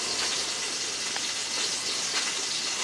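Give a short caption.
Steady outdoor hiss with no clear source.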